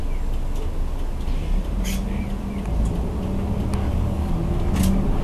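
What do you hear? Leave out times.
City bus engine heard from inside the cabin, running as the bus turns and pulls away.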